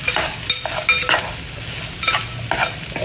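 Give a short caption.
Rice stir-frying in a hot nonstick pan: a steady sizzle broken by irregular knocks and scrapes of a wooden spatula tossing the rice against the pan.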